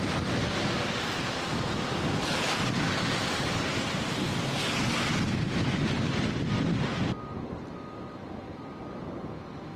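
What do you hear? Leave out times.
Wind buffeting the microphone in strong gusts over a steady rush of fast-flowing river water.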